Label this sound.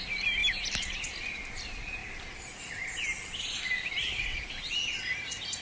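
birds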